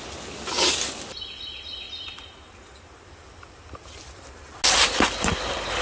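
Rustling of clothing and canvas gear being handled, then near the end two sharp clicks close together as the flap of a canvas haversack is opened.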